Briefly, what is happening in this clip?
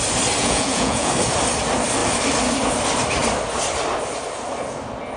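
A level-crossing warning bell rings in an evenly repeating ding.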